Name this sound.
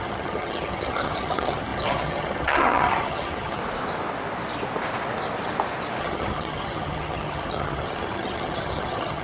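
knock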